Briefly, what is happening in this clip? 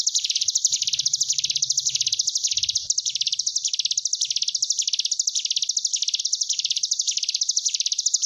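Ciblek gunung (a prinia) ngebren.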